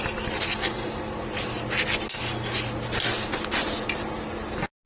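Light metallic clinks and rubbing from a hand tool working a bolt loose beside a car's transmission, with two sharper clicks about two and three seconds in.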